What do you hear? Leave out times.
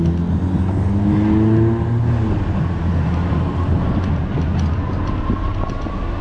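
Wind and road noise from a moving electric bicycle on a street.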